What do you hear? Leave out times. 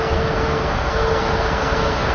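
Steady indoor room noise: a low rumble and hiss with a constant mid-pitched hum running through it.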